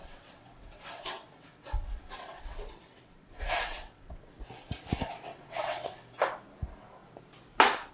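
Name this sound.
metal tin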